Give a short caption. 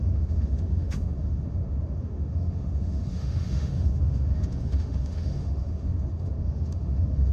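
Low rumble of a moving car heard from inside the cabin.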